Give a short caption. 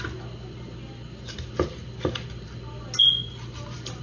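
Chef's knife cutting raw chicken on a thick round wooden chopping block: soft cutting sounds and several sharp chops of the blade striking the board.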